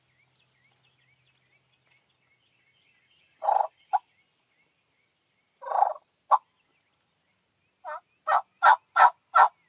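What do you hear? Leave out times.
Wild turkey yelping.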